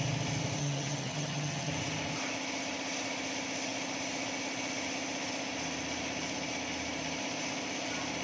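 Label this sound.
motor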